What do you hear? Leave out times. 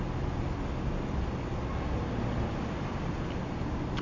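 Steady road-traffic noise from a busy highway close by, an even low rumble without breaks.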